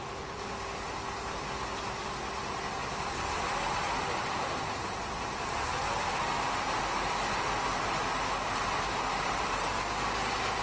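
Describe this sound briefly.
Mobile crane's engine running steadily under load as it takes the weight of a ship's anchor.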